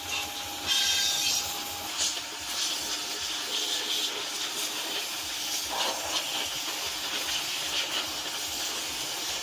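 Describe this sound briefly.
Pressure washer jet hitting steel brake drums, rotors and steering knuckles: a steady spraying hiss with water spattering off the metal.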